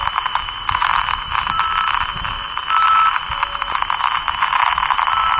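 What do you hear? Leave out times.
Homebrew VLF superheterodyne pocket receiver's speaker playing a received VLF signal.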